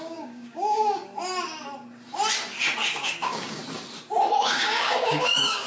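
Baby laughing in runs of short, pitched "ha" syllables. The laughter grows louder about two-thirds of the way through.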